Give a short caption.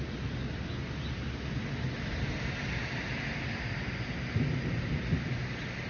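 Rolling thunder rumbling low and slowly fading away, over the steady hiss of rain.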